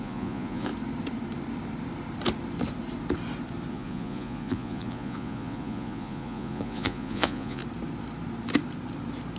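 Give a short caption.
A pen writing on paper over a steady low room hum, with a few sharp clicks and taps of the pen on the page.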